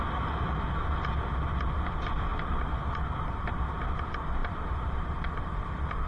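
Light irregular ticks and clicks, about one or two a second, from a moving bicycle, over a steady low rumble of riding.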